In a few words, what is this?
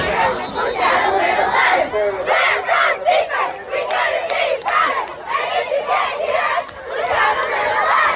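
crowd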